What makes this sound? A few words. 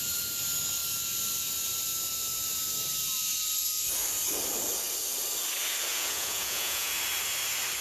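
zipline trolley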